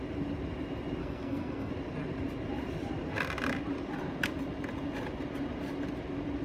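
Hatari centrifugal ceiling exhaust fan running steadily, close up: a low hum over rushing air noise. A brief rustle and a click come about midway.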